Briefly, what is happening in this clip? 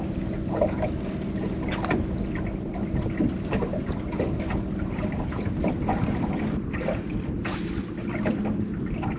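Water lapping and ticking against a small fishing boat's hull, with a steady low hum and wind on the microphone.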